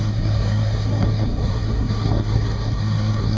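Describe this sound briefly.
Ski boat engine running steadily at towing speed as it pulls a water skier, a constant hum with rushing wake water and wind on the microphone.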